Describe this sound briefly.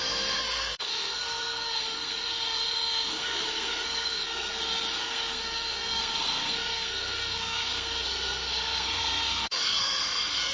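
Electric rotary polisher with a foam pad running at speed, buffing car paint: a steady high whine whose pitch sags briefly a couple of times.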